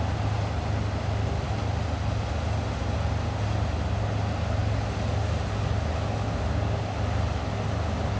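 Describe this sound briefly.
Diesel engines of a push-tow boat on the river, a low steady drone with a faint hum, slowly growing louder as the convoy approaches.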